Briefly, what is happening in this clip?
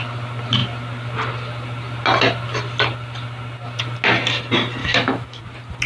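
Eating sounds: a spoon and fork clicking and tapping irregularly against plastic food containers and a bowl, with chewing.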